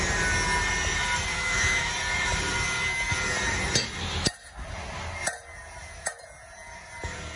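Freshly water-quenched steel ram dao blade hissing as the water on it boils off. The hiss dies down about four and a half seconds in, while a few sharp hammer taps ring on the blade against a small anvil.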